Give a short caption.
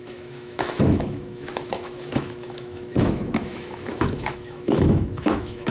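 Sealed cardboard trading-card boxes being handled and set down on a table.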